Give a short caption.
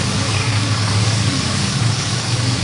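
Steady hiss of chicken korma cooking in a large metal deg over a fire, steam and frying oil, with a low hum underneath.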